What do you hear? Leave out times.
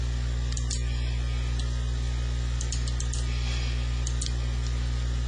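Computer mouse clicking over a steady low electrical hum.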